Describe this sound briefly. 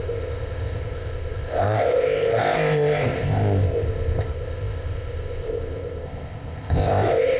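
Nissan Altima's engine, heard from behind the car at the exhaust, revved in short throttle blips from a steady idle. There are four groups of blips, most of them quick pairs, and each rises in pitch and falls back to idle.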